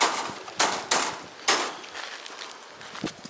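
Racing pigeons taking off in a mass release, their wings clattering in several short, irregular bursts; the loudest comes just over half a second in.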